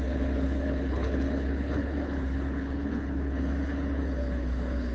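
XCMG XE135B hydraulic excavator's diesel engine and hydraulics running steadily under load as it digs and swings its bucket through loose earth, with a steady hum and a held whine.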